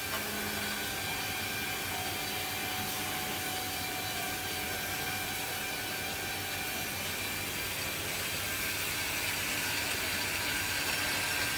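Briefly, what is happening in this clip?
Holztek CNC hinge and lock-mortise boring machine running as it machines the edge of a wooden door: a steady whine of its spindle motors over an even machining noise.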